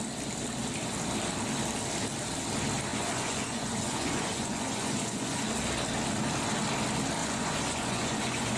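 Tap water running steadily into an old porcelain-enamel bathtub.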